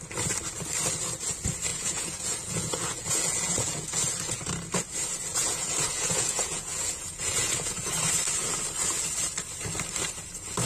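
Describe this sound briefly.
Packing tape being peeled and torn and plastic wrap crinkling as a taped box is opened by hand: irregular crackles and sharp snaps, with a faint steady high-pitched hiss behind.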